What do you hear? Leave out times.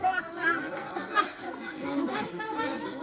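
Crowd chatter: many people talking and calling out at once.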